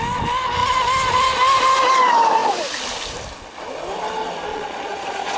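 Traxxas M41 brushless electric RC speed boat running across the water: a high motor whine that holds, drops away about two and a half seconds in, then rises again and holds, over a hiss of water.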